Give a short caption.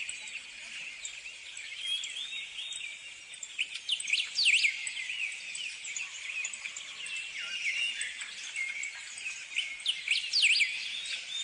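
Birds chirping over a steady background hiss.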